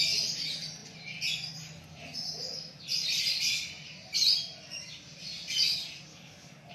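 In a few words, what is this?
bird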